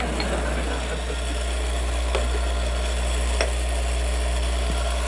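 Steady low electrical hum from an energized toroidal rotating-field stator, a large wound toroid driven as a 4-pole, 2-phase system, with two faint light clicks as an aluminium can is handled on top of it.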